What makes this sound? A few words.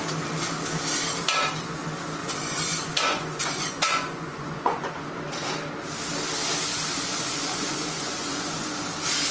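griddle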